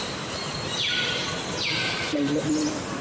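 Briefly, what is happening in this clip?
Outdoor woodland ambience.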